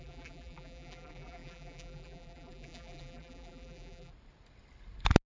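Water lapping and splashing against the hull of a drifting small boat, over a steady low rumble of wind on the microphone, with faint scattered drips and splashes. A loud knock comes near the end, then the sound cuts off abruptly.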